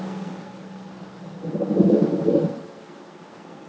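A brief low hum or murmur from a person's voice, lasting about a second midway, over quiet room tone.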